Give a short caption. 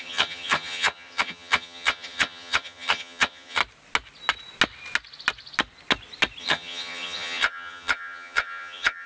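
Back of a hatchet pounding a wooden stake into the ground.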